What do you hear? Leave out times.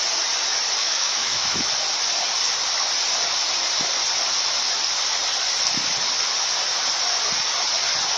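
Heavy rain falling steadily, a dense even hiss, with a few faint knocks.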